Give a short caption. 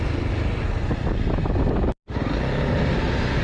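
Motorcycle engine running steadily under way, with wind rushing over the microphone.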